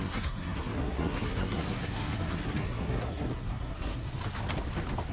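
Strong wind buffeting the microphone in a steady low rumble, over choppy sea washing against a small open fishing boat.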